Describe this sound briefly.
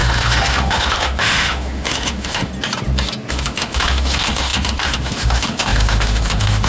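A hand scraper scraping caked grease and debris off the burner tubes, flavorizer bar and firebox floor inside a propane gas grill, in quick, uneven, repeated strokes.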